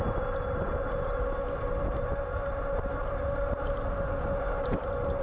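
Aniioki A8 Pro Max e-bike cruising at just over 30 mph on pedal assist 4: a steady high whine from the drive, over a heavy low rumble of wind on the microphone.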